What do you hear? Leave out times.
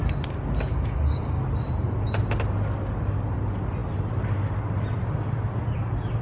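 Garden ambience: a small songbird sings two short phrases of quickly repeated two-note whistles over a steady low background rumble.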